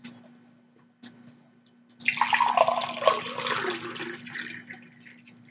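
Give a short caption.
Water poured from a bottle into a drinking glass.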